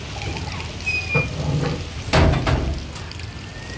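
A single sharp knock a little over two seconds in, with a short ringing after it and a smaller knock shortly before, over the shuffling of goats crowding a metal feed rail in a pen.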